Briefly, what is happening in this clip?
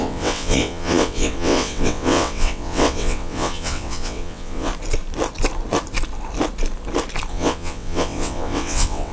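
A person biting and chewing pieces of a large crisp baked biscuit: a dense run of crunches and chewing, with a few louder bites.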